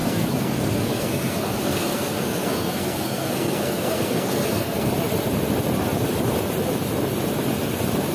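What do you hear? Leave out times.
Riverboat's engine running steadily under way, mixed with rushing water and wind noise on the microphone.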